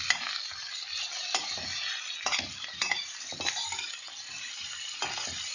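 Sliced carrots and onions sizzling in a metal frying pan, stirred with a slotted metal spatula that scrapes and clicks against the pan every half second or so; the stirring strokes thin out about five and a half seconds in while the sizzle goes on.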